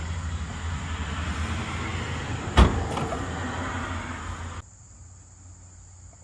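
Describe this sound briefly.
Motor oil pouring from a plastic jug into a funnel.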